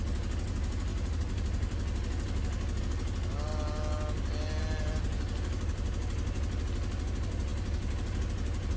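Polaris Sportsman 570 ATV's single-cylinder engine idling steadily shortly after a cold start.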